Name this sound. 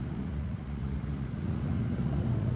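rumble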